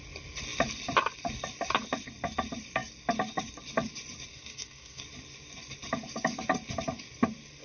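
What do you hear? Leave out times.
Shredded chicken, chicken liver and fish balls sizzling in oil in a pot while a silicone spatula stirs them.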